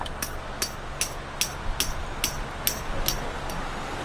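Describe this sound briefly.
A steady low rumble like a vehicle in motion.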